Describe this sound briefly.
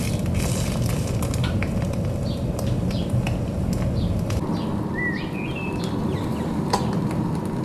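Small birds chirping in short, sliding calls in the background, over faint sizzling of the frying pan.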